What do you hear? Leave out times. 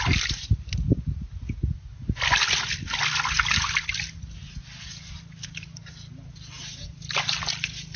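A hand sloshing and splashing in shallow muddy water at the bottom of a dug pit, in four or five separate bursts, over a steady low hum.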